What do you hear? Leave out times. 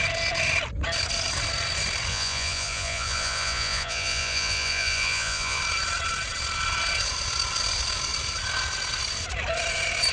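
Electric angle grinder running against the rough chainsaw-cut wood of a pin oak block, smoothing it, with a steady whine.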